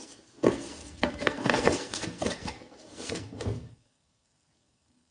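Hands handling the microphone kit and its cardboard box: a quick run of knocks, taps and rustles that ends about three and a half seconds in.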